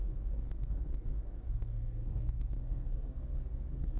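Steady low rumble of a car's engine and tyres on the road, picked up inside the cabin by a dashcam, with a few light ticks.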